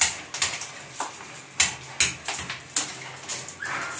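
Hammer striking a chisel held to the edge of a cut-out in the wall cladding, a series of sharp, irregular taps as the hole's edge is chipped out.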